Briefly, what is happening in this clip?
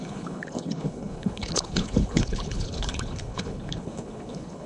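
Shallow lake water sloshing and splashing around a hand holding a small bullhead catfish under the surface at the shoreline, with many small splashes throughout.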